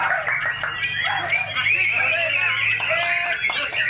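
Many caged songbirds singing at once in a dense, overlapping chorus of chirps and whistled glides, with white-rumped shamas (murai batu) among them. Men's voices shout and call over the birds.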